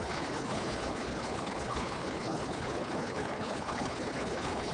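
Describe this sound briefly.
Volga hydrofoil motorboat running at speed, a steady rush of water and wind over the engine's drone.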